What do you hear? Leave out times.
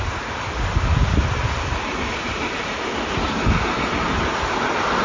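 Distant steam locomotive working hard up a steep grade.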